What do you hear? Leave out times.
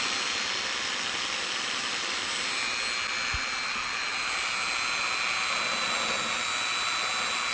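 Grizzly T10745 variable-speed detail belt sander running free with no workpiece, a steady motor whine.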